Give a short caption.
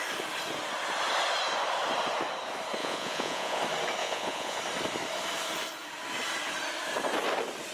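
Container freight train hauled by a Freightliner Class 66 diesel locomotive passing at speed: the wagons' wheels clack rhythmically over the rail joints under a steady rush, with a high wheel squeal.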